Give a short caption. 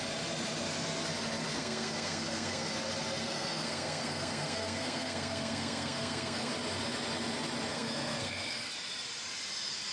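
CNC router running as its spindle cuts lines into an MDF sheet, a steady high whine over a mechanical hum.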